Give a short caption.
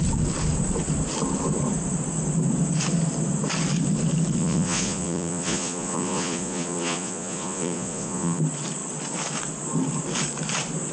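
A steady, shrill insect chorus, pulsing rapidly and evenly throughout, with scattered light clicks and rustles underneath.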